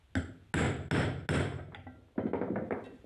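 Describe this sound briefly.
Hammer blows on a steel axle held against a ceiling fan's stator, driving the stator down onto its bearing. Sharp strikes with a short ring.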